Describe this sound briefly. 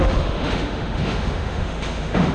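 Garbage truck running close by: a loud, steady heavy-engine rumble with a few brief louder clanking surges.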